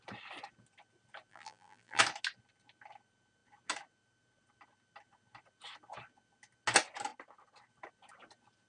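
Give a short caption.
Irregular small clicks, taps and rustles of hands working on a Zebra GK420d label printer's bare plastic chassis and wiring, fitting a new flat ribbon cable. A few sharper plastic clicks stand out among them.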